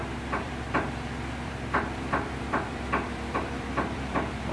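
Steady, even ticking, about two to three ticks a second, like a clock, over a low steady hum, with one slightly louder knock near the end.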